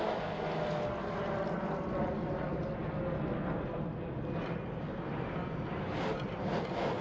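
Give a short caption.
Jet kayak's motor running under way, a steady hum whose pitch shifts and drops away a few times: the motor keeps cutting out.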